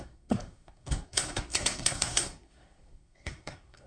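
Remington manual desktop typewriter being typed on: a couple of single keystrokes, then a quick run of about ten keystrokes in just over a second, then three more near the end.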